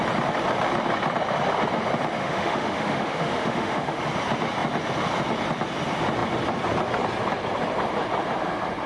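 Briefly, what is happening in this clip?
A British Rail diesel locomotive approaching and passing close.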